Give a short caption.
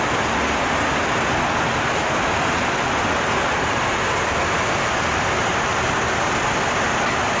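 Steady cabin noise of a jet airliner in flight, an even rushing hiss with no distinct events.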